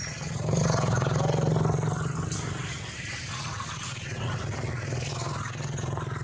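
Steady low hum under indistinct background noise, with a brief high chirp at the very start.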